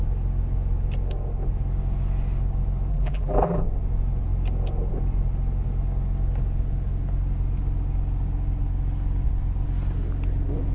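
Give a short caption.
Mazda RX-7's twin-turbo two-rotor rotary engine idling steadily, heard from inside the cabin.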